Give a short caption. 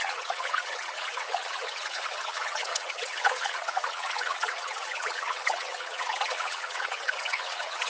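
Stream water trickling and babbling steadily.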